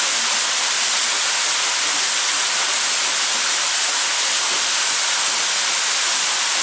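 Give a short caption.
A small waterfall falling down a rock face into a shallow plunge pool: a steady, even rush of water with a strong hiss.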